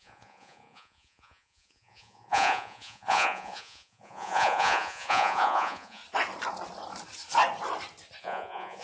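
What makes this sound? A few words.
dog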